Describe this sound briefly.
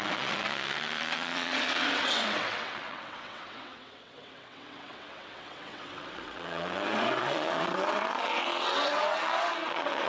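Supercars accelerating away one after another, the first the McLaren 675LT's twin-turbo V8, each engine note climbing and dropping back at the upshifts.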